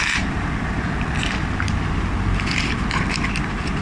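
Packaging crinkles and rustles as it is handled, with a short burst at the start. After that come only faint, scattered small clicks and rustles.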